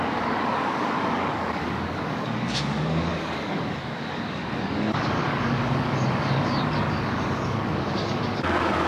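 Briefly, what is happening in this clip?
Town street ambience: a steady noise of traffic and vehicle engines.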